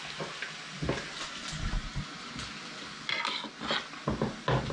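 Food frying in a pan on a gas stove, a steady sizzle, with a few clicks of a metal spoon against a plate.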